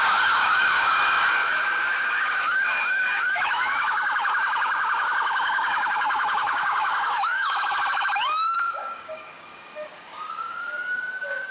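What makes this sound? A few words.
police siren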